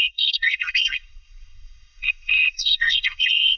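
A songbird singing two short phrases of clear whistled notes running into quick warbling runs, with a pause of about a second between them.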